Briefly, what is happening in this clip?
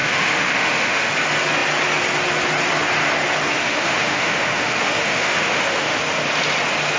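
Snack production line machinery running, including a rotating perforated stainless-steel drum: a steady, even rushing noise.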